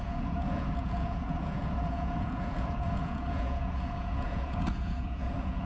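Wind buffeting a GoPro's microphone on a road bike ridden at about 37 km/h, over tyre noise from Roval Rapide CLX50 carbon wheels on asphalt, with a steady high hum. A single click sounds near the end.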